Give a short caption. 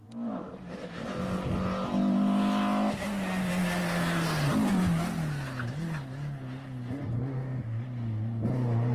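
Renault Clio RS Cup's four-cylinder engine revving hard and dropping back again and again as the car accelerates and brakes between slalom cones.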